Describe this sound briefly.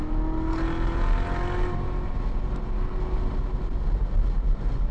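2015 Corvette Z06's supercharged 6.2-litre V8 heard from inside the cabin at track speed, its note climbing under throttle several times with easier stretches between, over heavy wind and tyre rumble.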